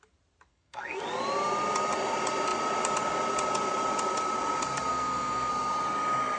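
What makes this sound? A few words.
vacuum cleaner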